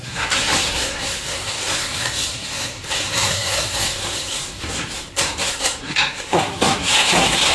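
Trowel scraping and rubbing through wet sand-cement mortar spread on a kitchen counter slab, with scattered light knocks. The scraping grows louder near the end as a metal straightedge is worked across the mortar to level it.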